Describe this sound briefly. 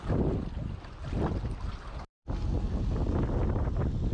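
Wind buffeting the microphone over choppy lake water lapping around an inflatable boat.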